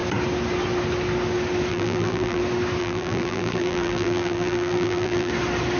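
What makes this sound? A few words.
machinery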